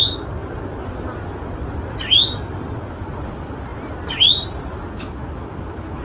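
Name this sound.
eastern towhee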